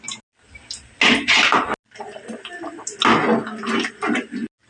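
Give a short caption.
Metal spoon stirring and clinking against metal cooking pots.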